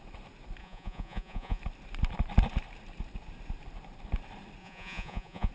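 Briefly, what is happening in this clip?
Mountain bike rattling and knocking over a rough dirt trail, picked up from the handlebars: irregular jolts and clatter.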